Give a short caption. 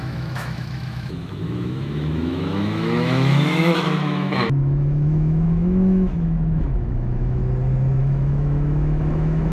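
Honda Civic Si's turbocharged 1.5-litre four-cylinder, running a 27Won W2 turbo, pulling hard on track, heard from inside the cabin. The engine note climbs slowly and falls away several times.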